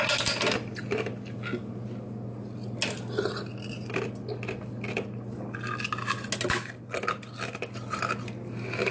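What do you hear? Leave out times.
A clear plastic container of frozen ice being handled and worked at, with irregular clicks, cracks and crunches of ice against plastic and of ice being bitten and chewed.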